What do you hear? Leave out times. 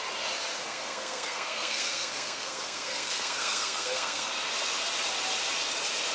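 Passing steam excursion train with a diesel in its consist.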